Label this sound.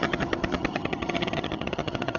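dirt bike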